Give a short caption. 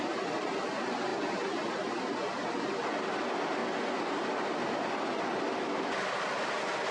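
Steady rushing noise of factory machinery or ventilation with a constant low hum, shifting slightly in tone a few times.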